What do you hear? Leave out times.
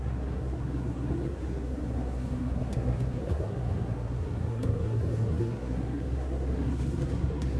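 125 hp outboard jet motor on a flat-bottom riveted aluminium boat, running under power and heard from on board.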